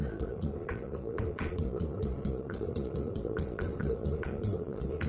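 Wooden pestle pounding garlic in a glazed ceramic mortar: rapid, slightly irregular knocks, about four a second.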